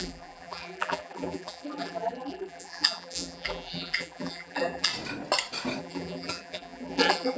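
A fork clinking and tapping against a dinner plate during a meal: a string of irregular, sharp clicks.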